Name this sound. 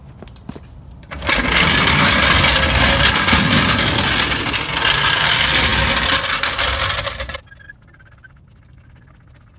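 floor jack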